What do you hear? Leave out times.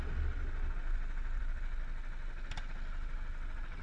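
Go-kart engine running at low speed as the kart slows and rolls to a stop, its note fading, with wind rumble on the onboard microphone.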